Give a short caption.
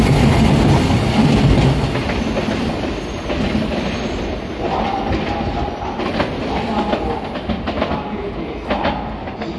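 Odakyu Line electric commuter train pulling out along the platform.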